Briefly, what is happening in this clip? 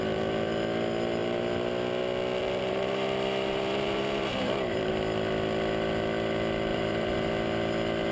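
Motorcycle engine under way.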